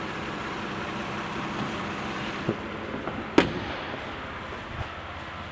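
Lexus RX350's 3.5-litre V6 idling steadily, heard from the open engine bay, with one sharp click about three and a half seconds in.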